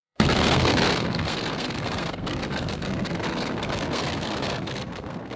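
Heavy wind buffeting the microphone of a camera on a moving police vehicle in city traffic, with vehicle noise underneath. It starts abruptly about half a second in.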